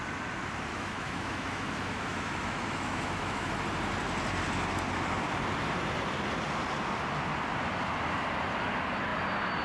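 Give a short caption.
Airbus A330-300 twin-engine jetliner on final approach, its engines a continuous rush that grows steadily louder as it comes near and passes.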